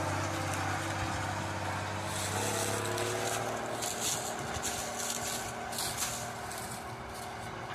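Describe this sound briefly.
Self-propelled crop sprayer (Pla Map II 3500) driving past while spraying.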